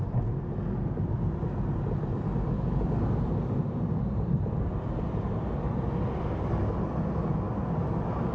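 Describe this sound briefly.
Car engine and tyre noise heard from inside the cabin as the car pulls away and gathers speed.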